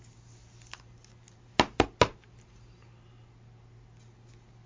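Knocks from handling a trading card in a rigid plastic top loader: three quick sharp knocks about halfway through and one more near the end, over a steady low hum.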